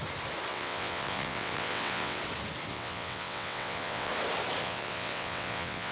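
Wind blowing on the microphone: a rushing hiss with a low rumble that swells and eases a few times.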